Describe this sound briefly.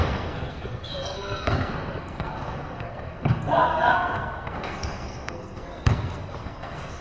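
A basketball bouncing and striking the hardwood floor of a large gym in scattered knocks.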